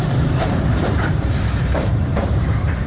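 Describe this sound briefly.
Old passenger train running, heard from on board: a steady rumble of wheels on rails with scattered clicks and knocks.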